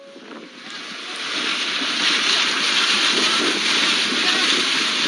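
Roar of a debris flow, a mass of mud and rocks rushing down a stream channel, swelling over the first couple of seconds and then running steadily.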